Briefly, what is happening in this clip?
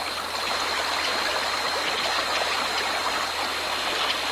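Rattlesnake rattling: a continuous dry buzz from its tail rattle, the snake's warning to larger animals not to step on it.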